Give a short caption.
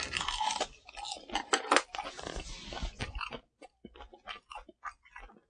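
A person chewing and crunching food close to a clip-on microphone, with many small wet clicks and crackles.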